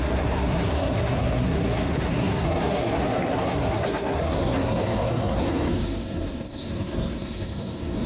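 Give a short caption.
Freight train rolling past close by: a steady rumble of wheels on rail with wavering wheel squeal from the autorack cars.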